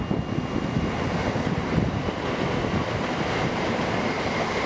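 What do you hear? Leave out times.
Shinkansen trains running past at low speed: a steady rumble of wheels on rail and running gear.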